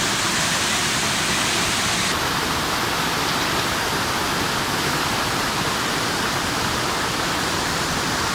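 Tall waterfall pouring down a rock face onto boulders, a steady rush of falling water; the high hiss eases slightly a little over one and a half seconds in.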